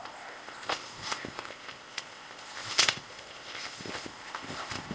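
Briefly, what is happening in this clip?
Footsteps outdoors: irregular crunches and knocks of someone walking over uneven ground.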